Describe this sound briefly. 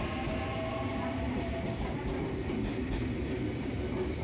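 JR 383 series limited-express electric train pulling out past the platform.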